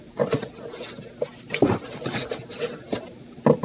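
Light scratching and rustling of a plastic-gloved hand handling dishwasher wiring, with a few short clicks, the sharpest a little under two seconds in.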